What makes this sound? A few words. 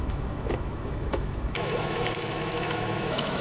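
wire handling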